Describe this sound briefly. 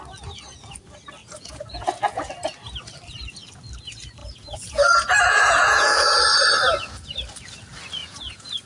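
Backyard chickens.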